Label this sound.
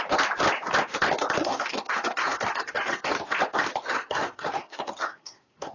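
applause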